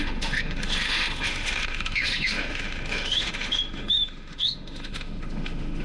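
Rope rubbing and scraping against the Hobie Cat 16's mast base and rigging hardware as the lines are handled, with a few short high squeaks in the second half.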